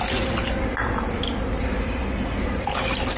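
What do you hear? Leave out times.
Water poured from a glass into a plastic measuring cup and tipped into a pot of buttermilk.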